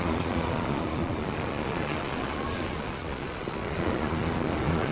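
Sea surf breaking and washing up the beach at the water's edge: a steady rushing wash of waves and foam that swells a little near the start and again about four and a half seconds in.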